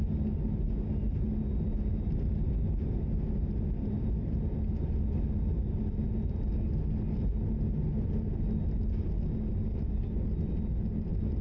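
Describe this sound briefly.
Jet airliner's engines heard from inside the cabin: a steady low rumble.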